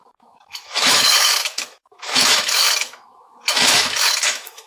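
Recoil starter of a Craftsman gas string trimmer being pulled three times, each pull a rasping whirr of about a second. The engine cranks but does not yet run.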